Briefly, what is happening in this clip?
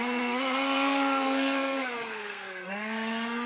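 The two-stroke petrol engine of a Losi 5IVE-T 1:5-scale RC truck revving as the truck drives.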